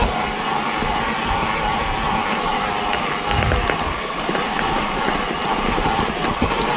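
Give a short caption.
Mountain bike riding uphill on a gravel track: steady tyre noise on the loose gravel with a faint steady hum under it, and a few light clicks.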